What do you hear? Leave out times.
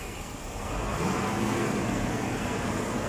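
Mitsubishi Fuso Fighter truck's diesel engine running, heard from inside the cab.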